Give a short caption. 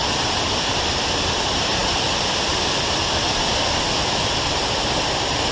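Waterfall's water falling steadily, a continuous rushing noise.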